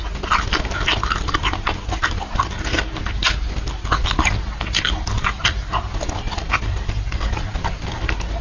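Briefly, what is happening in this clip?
A person chewing a mouthful of spicy braised cow skin with sambal by hand, a steady run of wet mouth clicks and smacks. Fingers pick at the food on the plates.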